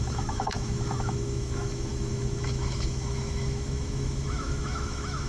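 A single sharp click about half a second in, over quiet open-air ambience with a faint steady low hum. A faint, short, stepped bird call comes near the end.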